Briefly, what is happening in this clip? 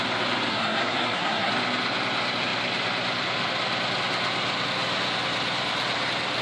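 Caterpillar six-cylinder diesel engine of a towable 75 kW generator set running steadily at a constant speed.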